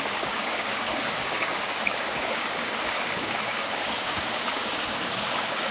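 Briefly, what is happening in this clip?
Steady rush of a rocky stream, water flowing over stones.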